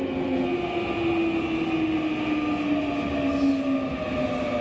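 Nankai 9000-series electric train's VVVF inverter and traction motors humming in several tones that slide slowly down in pitch as the train slows, over steady wheel and track rumble, heard from inside the motor car.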